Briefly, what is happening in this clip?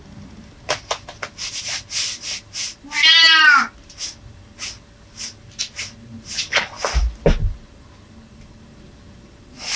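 A domestic cat meows.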